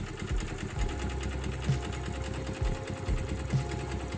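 Yamaha underbone motorcycle's single-cylinder four-stroke engine idling with a fast, steady ticking beat. The carburetted engine stays running at idle but dies when the throttle is opened.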